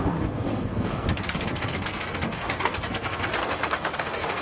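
Big Thunder Mountain Railroad roller coaster train running on its track, a low rumble with a fast, even clattering rattle that sets in about a second in.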